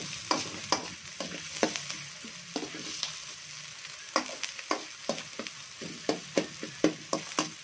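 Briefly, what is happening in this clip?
Ginger, onion and garlic sizzling steadily in hot oil in a stainless steel wok, while a metal spatula stirs them with repeated, irregular scrapes and clicks against the pan.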